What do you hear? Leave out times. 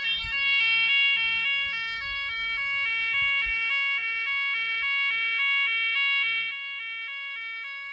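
UK level crossing warning alarm sounding.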